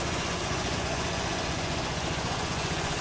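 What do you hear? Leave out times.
Piaggio Liberty 125 scooter's single-cylinder four-stroke engine idling steadily.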